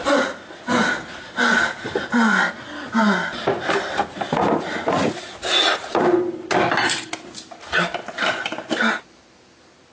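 Busy clattering and knocking of household objects mixed with short, wordless voice sounds that glide in pitch; it all stops abruptly about nine seconds in, leaving near silence.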